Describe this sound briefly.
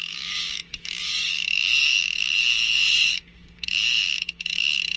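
Trolling reel's drag screaming as a hooked tuna runs line off.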